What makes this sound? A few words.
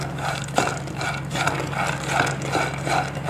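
stirring peanuts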